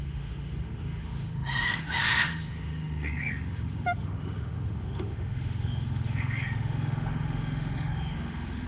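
A parakeet gives two short, harsh squawks in quick succession about one and a half seconds in, followed by a few faint chirps, over a steady low hum in the background.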